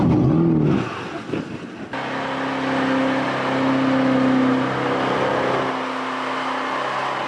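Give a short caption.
Diesel pickup trucks doing burnouts, in several short clips: each engine is held at high revs while the rear tyres spin and squeal in a steady hiss.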